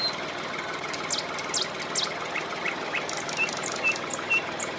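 Toy tractor's small motor and plastic drivetrain running steadily as it drives across sand. Birds chirp over it, including four short calls about half a second apart near the middle.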